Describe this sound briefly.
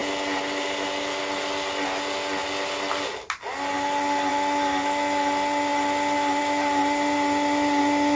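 Small electric motor in a cardboard toy air conditioner whirring steadily as it swings the louver flap closed.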